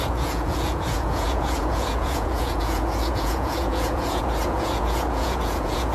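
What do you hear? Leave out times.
A wire survival saw strung on a bent green stick as an improvised bow saw, rasping back and forth through a wooden branch in a quick, steady rhythm of strokes.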